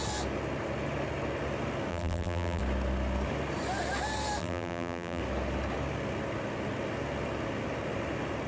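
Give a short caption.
Usewood compact wheeled forestry harvester running, its engine and hydraulics working the crane and harvester head, with the engine loading up in deeper surges now and then.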